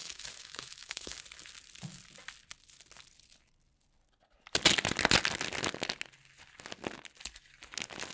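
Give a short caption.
Dry, starch-coated soap being crushed, crunching and crackling. There are three bouts, each starting loud and trailing off into smaller scattered crackles.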